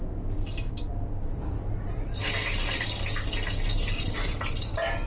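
Fenugreek seeds tipped into hot refined oil in a steel pot, the oil starting to sizzle and crackle about one and a half seconds in.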